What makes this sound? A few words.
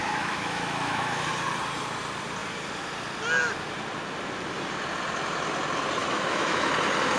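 ambient noise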